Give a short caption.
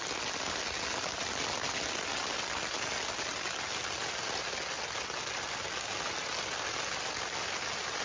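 Steady rain falling on a Zpacks Duplex ultralight tent, heard from inside the tent: an even hiss of many drops with no pause.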